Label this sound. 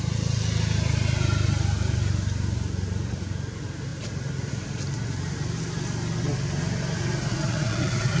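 vehicle engine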